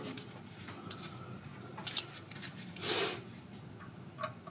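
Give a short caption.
Scattered metallic clinks, clicks and knocks of hand tools and small parts being handled at irregular intervals.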